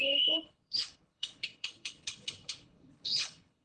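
Pet plum-headed parakeet whistling and calling. A rising whistled note opens, then a sharp high squawk, a quick run of about eight short clicking chirps, and another squawk.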